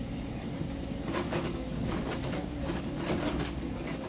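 Diesel engine of a tracked JCB excavator running steadily, with a few brief knocks over it.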